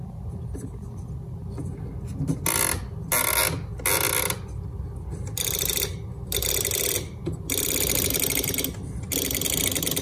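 GE 7-4310 flip clock radio being set: the side time-setting knob is turned and the flip-number cards flick over in seven short bursts of rapid clicking, the longest lasting about a second.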